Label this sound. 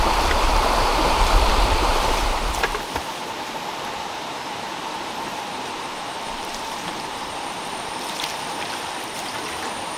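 soil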